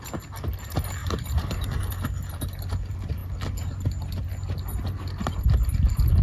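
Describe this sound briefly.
An Arabian horse's hoofbeats on a packed dirt arena at a lope, a steady run of dull strikes.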